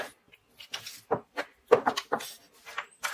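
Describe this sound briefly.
Small metal parts of an old hand drill's chuck (its shell and jaws) being handled and set down on a wooden bench: irregular clicks, clinks and knocks with some rubbing.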